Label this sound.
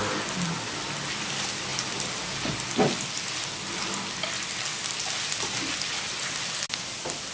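frying onion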